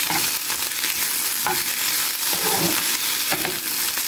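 Corn kernels sizzling in a little oil in a frying pan over medium heat, stirred with a metal spatula that scrapes them across the pan at irregular intervals.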